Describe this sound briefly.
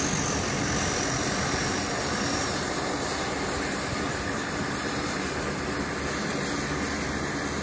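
The Rolls-Royce AE 2100 turboprop engines of a C-130J Super Hercules running on the ground during start-up, their six-bladed propellers turning. A steady rushing engine noise with a constant high turbine whine over it.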